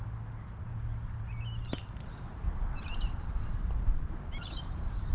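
A single sharp click of a putter striking a golf ball about one and a half seconds in. Short bird calls repeat every second or so, over a low wind rumble on the microphone that grows louder near the middle.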